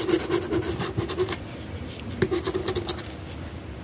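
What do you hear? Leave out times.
Scratch-off lottery ticket being scratched, the coating rubbed away in quick raspy strokes.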